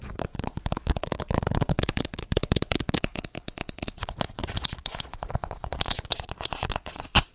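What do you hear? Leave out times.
A quick succession of close-microphone ASMR trigger sounds from small pink objects: squeezing a soft squishy toy, rubbing and scratching, and tapping on a plastic case.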